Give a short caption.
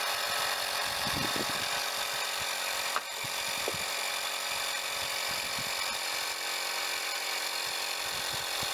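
Portable mini air compressor running steadily with a buzzing whine as it pumps air into a car tyre through its hose, the pressure rising.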